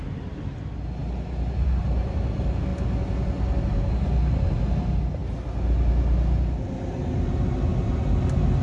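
Semi-truck's diesel engine running under way, heard from inside the cab as a steady low rumble with road noise that swells a little partway through.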